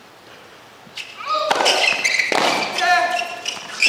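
A tennis point on an indoor hard court: sharp racket-on-ball strikes, the first about a second in, each with the hall's reverberation, and high, short squeaks of tennis shoes skidding on the court between them.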